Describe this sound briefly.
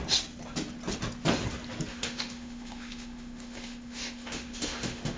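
Keeshond dogs panting in wire kennel cages, with many short clicks and rattles and a steady hum underneath.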